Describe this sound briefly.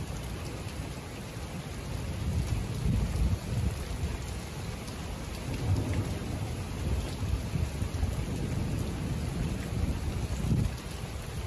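Thunderstorm: steady rain falling, with thunder rumbling low in long rolling swells.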